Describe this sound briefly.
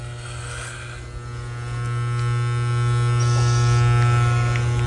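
Wahl electric hair clippers running with a steady buzz as they shave a strip of hair off a man's head.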